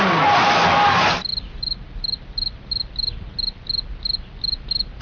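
Demolition derby car engines revving for about a second, then an abrupt cut to crickets chirping, about three short high chirps a second, over a low rumble. Loud engine sound returns just before the end.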